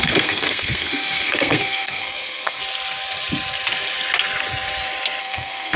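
Scattered knocks and clicks of gear being handled aboard a small open fishing boat, the loudest about one and a half seconds in, over a faint steady hum and water noise.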